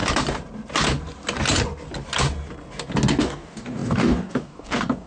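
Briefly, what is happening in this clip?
Plastic toy and airsoft guns clattering and knocking against one another in a cardboard box as a gloved hand rummages through them: an unbroken run of irregular clicks and clacks.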